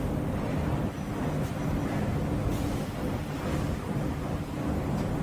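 Orbital ring stretch-wrapping machine running as it wraps coil springs in plastic film: a steady mechanical hum, broken by a few short hisses.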